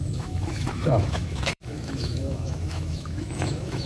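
A single short animal call, loud over a steady outdoor background murmur, about a second in, sliding in pitch. The audio drops out completely for a moment just before two seconds in.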